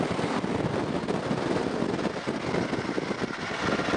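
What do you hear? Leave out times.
Sports cars driving on a race circuit, heard from trackside as a rough, steady noise without a clear engine note.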